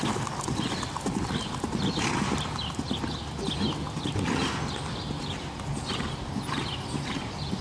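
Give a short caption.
Hoofbeats of a horse cantering on a sand arena, a steady run of dull thuds.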